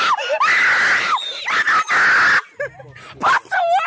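A person screaming in several loud, high shrieks for about the first two and a half seconds, in alarm at a live land crab being handled; quieter voices follow.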